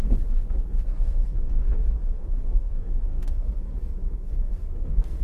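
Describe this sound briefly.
Steady low rumble of wind buffeting the microphone, mixed with the road noise of a slowly moving vehicle, with a few faint knocks.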